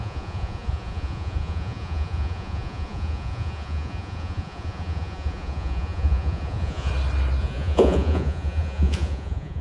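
Hot air gun blowing steadily, with a low rumble and a faint high whine, heating the glued earpiece and proximity-sensor area of an iPhone 6S screen to soften the adhesive. Near the end there is a sharp knock and a lighter click a second later, and the hiss dies down.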